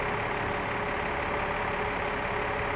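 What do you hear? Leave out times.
Small drone's propellers humming steadily while it hovers.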